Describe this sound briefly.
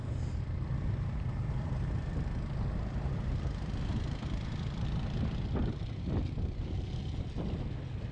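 Motorcycle engine running steadily in low gear along a rough uphill dirt track, a continuous low drone.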